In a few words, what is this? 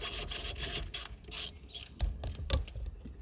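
ratchet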